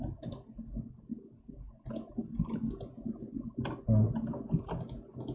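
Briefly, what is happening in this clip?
Computer mouse buttons and keyboard keys clicking at an irregular pace while working in a program.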